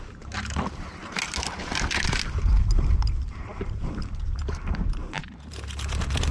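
Wind rumbling on the microphone while someone pushes through dry brush and a juniper bush, with crackling rustles. About five seconds in comes a single sharp crack, the loudest sound.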